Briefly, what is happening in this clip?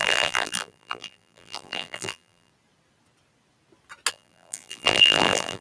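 Makeup items being handled on a desk: scattered light clicks and rattles as they are picked up and put down.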